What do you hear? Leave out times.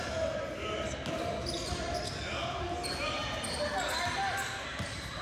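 Basketball bouncing on a hardwood gym floor with sharp, repeated impacts, mixed with indistinct shouting voices of players and spectators, all echoing in a large gymnasium.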